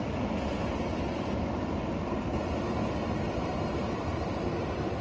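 Semi truck's diesel engine running steadily as the rig, hauling a loaded flatbed trailer, rolls slowly over a gravel driveway, with tyre noise on the gravel.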